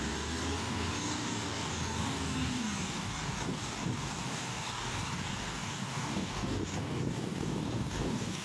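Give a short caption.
Large diesel wheel loader working.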